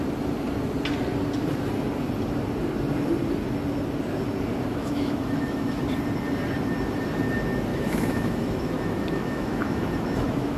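Steady hum of an ÖBB Cityjet electric train standing at an underground platform, with one constant low tone, under the murmur and footsteps of passengers getting off.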